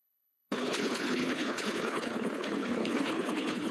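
Action-film soundtrack: after a second of silence, rapid automatic gunfire cuts in over a vehicle running in a chase, a fast stream of sharp shots.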